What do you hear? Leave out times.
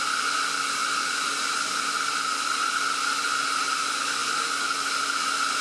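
Kaeser ESD 441 SFC oil-injected rotary screw air compressor running on load, its motor at about 1680 rpm and pumping at about 11.8 bar. The sound is a loud, even rushing noise with a steady whine over it.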